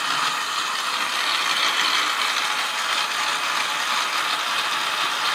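LEGO WeDo 2.0 motor running steadily, spinning the model helicopter's main and tail rotors.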